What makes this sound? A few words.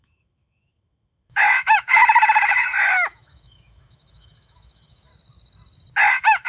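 rooster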